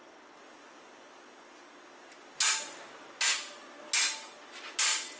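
Fencing sabres' steel blades clashing four times, starting about two and a half seconds in and about a second apart, each a sharp metallic strike with a brief ring.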